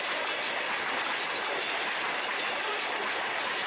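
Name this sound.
freight train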